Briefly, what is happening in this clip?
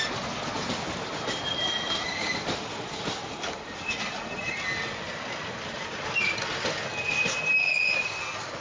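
Rovos Rail passenger coaches rolling slowly past, their steel wheels clicking over rail joints.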